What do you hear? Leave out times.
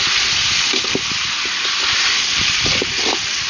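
Raw chicken pieces sizzling in a metal pot while a perforated steel ladle stirs them.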